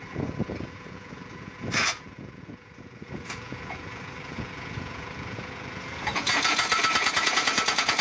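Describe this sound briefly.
DDIPL DD950B pile driver running with a steady whine and scattered irregular clanks as a steel guardrail post is set under its hammer.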